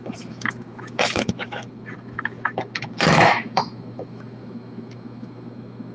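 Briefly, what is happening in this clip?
Hard plastic card holder handled and set down on a table.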